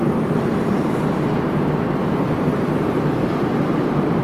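Steady low background rumble of room noise, even throughout, with no distinct events.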